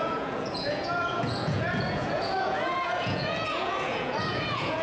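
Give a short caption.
Basketball bouncing on a hardwood gym floor during play, with players' and spectators' voices echoing through a large hall.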